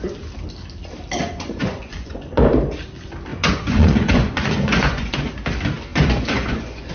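Eating sounds: rice and curry being mixed and scooped by hand on steel plates, and chewed, in irregular bursts of squelching and scraping. A sharper, louder knock or clatter comes about two seconds in.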